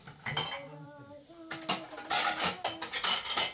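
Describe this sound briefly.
Metal utensils, pots and dishes clattering and clinking in quick, irregular knocks as they are handled.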